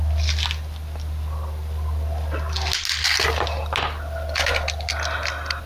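18-inch bolt cutters biting through the hardened steel shackle of a Master combination padlock: sharp cracks and a crunch about three seconds in, another sharp snap a second later, then a scatter of smaller metal clicks and rattles, over a steady low hum.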